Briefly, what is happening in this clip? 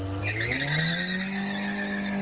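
A Volkswagen Bora revving up and holding its revs with tyres squealing at the drag strip start. After a cut, the Bora and a Ford Lobo hybrid pickup launch side by side, their engines climbing in pitch through the gears.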